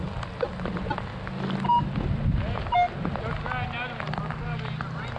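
Minelab X-Terra Pro metal detector giving two short beeps, a higher one then a lower one about a second apart. These are the false signals that the operator puts down to running with iron discrimination off. Crunching footsteps on the playground chips can be heard under the beeps.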